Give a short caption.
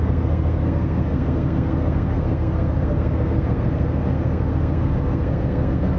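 Car ferry's diesel engines running steadily under way, an even low drone with a constant rush of noise over it.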